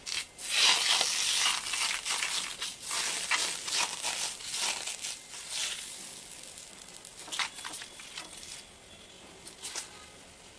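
Batter sizzling and crackling as it is spread in circles over a hot metal pan with the base of a small bowl. The dense crackle and scraping die down after about six seconds, leaving a few scattered clicks.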